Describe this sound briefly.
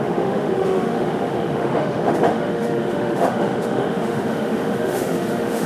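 Chuo Line rapid electric commuter train heard from inside the car: steady running noise with a held motor hum.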